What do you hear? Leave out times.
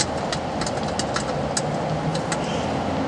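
Popcorn vending machine running with a steady blower and heater noise.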